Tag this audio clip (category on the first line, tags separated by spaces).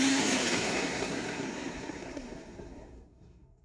Sound effects > Objects / House appliances
blend blender low-speed Phone-recording turn-off turn-on